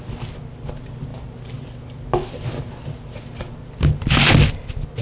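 Rustling handling noise with scattered light clicks, and a short knock about two seconds in. A little after four seconds in comes a loud rustling scrape that lasts about half a second.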